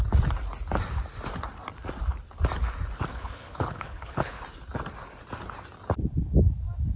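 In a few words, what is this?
footsteps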